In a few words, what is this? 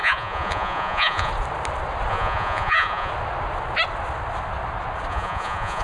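dog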